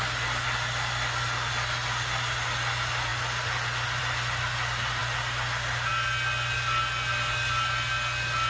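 Battery-powered TOMY Trackmaster toy train's motor and gears whirring steadily as it runs along its plastic track, over a low hum. A few steady tones join in about five and a half seconds in.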